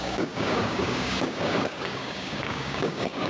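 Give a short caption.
A Jorge Styx 16-shot, 26 mm fireworks cake firing.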